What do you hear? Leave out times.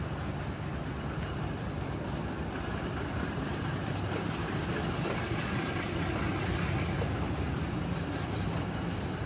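Passenger train pulling out and gathering speed, heard from an open coach window: the diesel locomotive's engine running steadily ahead.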